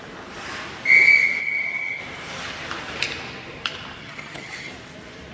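Referee's whistle in an ice hockey game: one steady blast of about a second and a half, signalling a stoppage in play. A couple of faint sharp clacks follow over the low, steady murmur of the rink.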